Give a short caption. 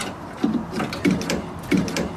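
Wiring and metal parts being pulled and pried out of a microwave oven's steel chassis by gloved hands: a run of sharp clicks and rattles.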